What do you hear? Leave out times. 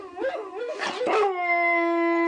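Husky–German Shepherd mix howling.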